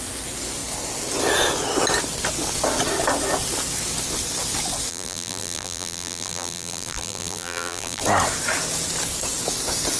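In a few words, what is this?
grilling meat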